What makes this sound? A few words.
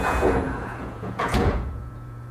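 train door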